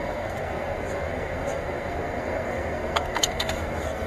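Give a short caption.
Steady low outdoor background rumble.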